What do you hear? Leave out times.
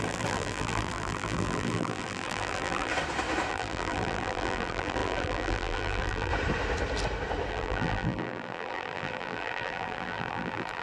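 Passenger train coaches passing close at speed, steel wheels clattering over the rail joints amid loud rushing noise.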